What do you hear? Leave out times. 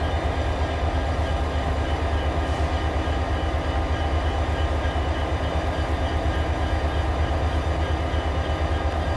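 Diesel-electric locomotives idling steadily, heard close to an SD40-3 with its 16-cylinder EMD 645 engine: a deep, even rumble with a constant engine drone.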